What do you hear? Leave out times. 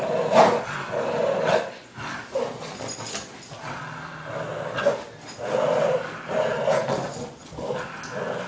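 Boston Terrier growling in repeated short bursts while tugging hard on a rope toy.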